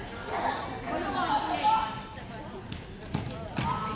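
Voices calling out in an echoing sports hall, with a couple of sharp knocks near the end from a basketball bouncing on the wooden court.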